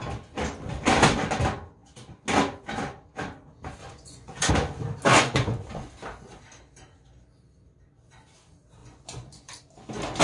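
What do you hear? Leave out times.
Scattered metal clicks and knocks.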